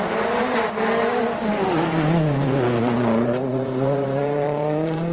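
Rally car engine at full effort: its pitch wavers, drops as the car slows into a corner, then climbs steadily in one long pull as it accelerates away.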